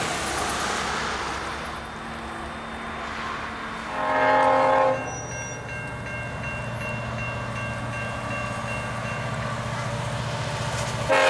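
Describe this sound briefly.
Norfolk Southern diesel freight locomotives approaching with a steady low engine rumble while the horn sounds a chord in four blasts.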